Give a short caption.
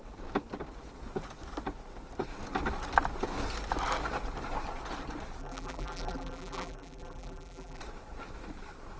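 A 4x4 crawling slowly over a rocky, snowy trail: a steady low engine-and-drivetrain rumble, with scattered knocks as the tyres and suspension go over rocks.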